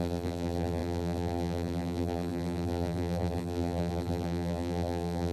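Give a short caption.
Miller E2 furnace running: a steady low hum with a rumble, even and unchanging throughout.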